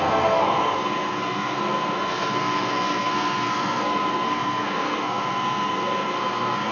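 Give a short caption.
Vertical milling machine running steadily with a constant whine while drilling a series of holes in a metal bar.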